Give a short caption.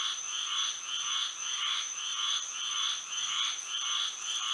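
Frog chorus.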